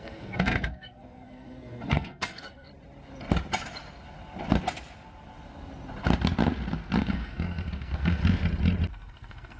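Vintage racing car engines at the hillclimb, punctuated by several sharp cracks. The loudest stretch is a hard-running engine note about six seconds in, which stops abruptly just under nine seconds in and leaves a quieter steady hum.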